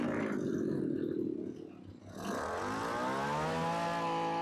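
Ryobi brush cutter's small engine running, then revved up about two seconds in, its pitch climbing quickly and holding at a steady high-speed run.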